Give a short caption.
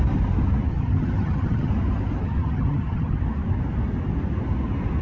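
Wind buffeting the microphone outdoors.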